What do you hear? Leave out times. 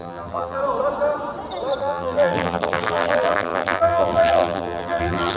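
Indoor basketball game: a basketball bouncing on a hardwood court as it is dribbled, with voices calling out across the hall throughout.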